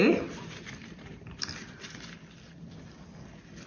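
A voice trails off at the start, then faint, soft handling sounds with a few light ticks: gloved hands pulling sticky jackfruit bulbs from the fruit.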